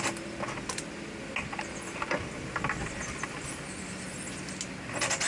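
Scattered light clicks and clinks of tools and parts being handled by hand in a car's engine bay, with a quick flurry of clicks near the end.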